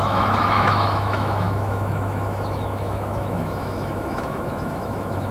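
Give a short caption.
Distant steam tank locomotive hauling two carriages.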